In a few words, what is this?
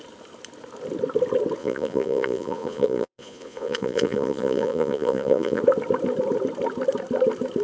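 scuba bubbles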